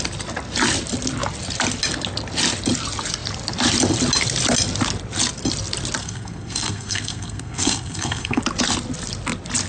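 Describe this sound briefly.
Clear pink slime being pressed and squeezed by hand in a bowl: wet squishing with many sharp, irregular crackles and pops as air pockets burst.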